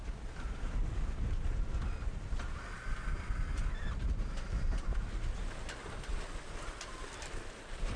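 Wind buffeting the microphone over the rush of water along the hulls of a sailing catamaran under way in a fresh breeze, with a few sharp ticks in the second half.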